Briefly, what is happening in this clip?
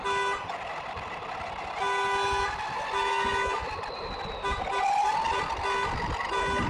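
An RC buggy running on asphalt, heard from its onboard camera as a steady rush of motor and tyre noise with a thin whine.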